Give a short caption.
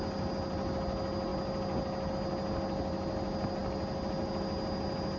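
Helicopter in flight, heard from inside the cabin with the doors off: a steady rotor and engine noise carrying a constant high whine.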